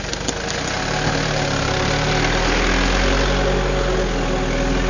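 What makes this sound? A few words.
SUV engine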